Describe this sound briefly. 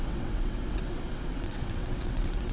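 Typing on a computer keyboard: short, light bursts of keystrokes with brief pauses between them.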